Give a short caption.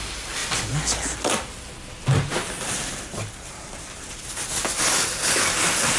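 Scattered rustles and knocks of clutter being handled.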